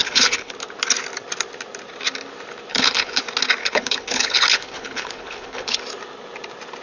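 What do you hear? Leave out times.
Hands taking an inline skate apart to free its wheels: small metal-and-plastic clicks, ticks and scrapes from tools and axle bolts on the skate frame, in several short clusters.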